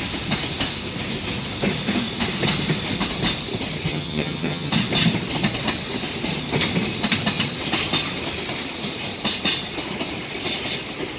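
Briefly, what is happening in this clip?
A freight train hauled by a JR Freight EH500 electric locomotive rolls past with a steady rumble.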